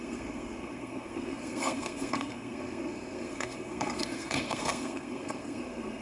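Hot Wheels blister card, a plastic bubble on a cardboard backing, handled in the fingers and turned over. It gives a few faint crinkles and clicks, the sharpest near four and a half seconds in, over a low steady hum.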